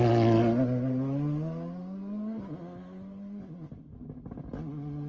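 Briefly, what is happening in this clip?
Rally car engine at full throttle going past, loud, its revs climbing and dropping several times.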